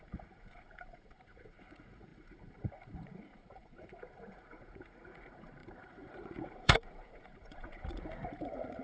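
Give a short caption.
Water sloshing and bubbling around a snorkeler's GoPro camera, with a few sharp knocks scattered through.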